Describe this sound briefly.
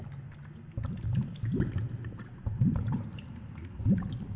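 Muffled underwater rumble picked up by a GoPro in its housing as the fishing rig it rides on is reeled up through deep water.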